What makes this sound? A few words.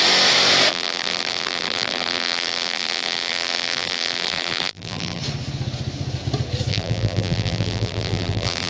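machinery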